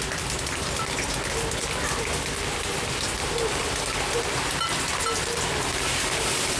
Suffex Green Lane, GA - Water Dripping After Downpour
A recording made on a gloomy, miserable day. You can hear water dripping from the roof of the apartment and dripping into a large puddle near a rain gutter. Some of the water also hits a metal container kept near the side of the house, which produces a characteristic "clink" sound. Recorded on a patio with Tascam Dr-22WL.